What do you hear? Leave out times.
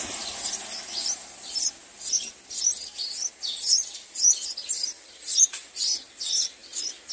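Yellow-vented bulbul nestlings begging.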